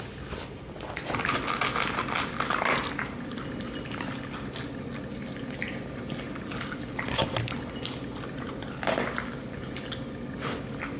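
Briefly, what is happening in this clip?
Dogs eating from food bowls: irregular bursts of crunching and clinking as they chew and nose the food against the bowl, over a low steady hum.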